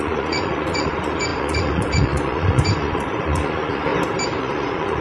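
Janome Secio 8200 embroidery machine's control-panel key beeping at each press: about ten short high beeps, roughly two a second, stopping about four seconds in, as a stitch setting is stepped down to zero. A few soft low knocks come midway.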